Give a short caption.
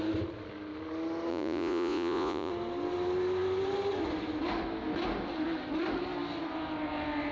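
Track racing cars, a Porsche 935 and a Lamborghini race car among them, passing at speed. Their engines rev up and drop repeatedly, with brief breaks at the gearshifts.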